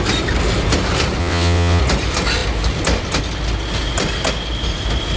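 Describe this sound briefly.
Freight train of open coal wagons rolling past, wheels clicking over rail joints over a low rumble.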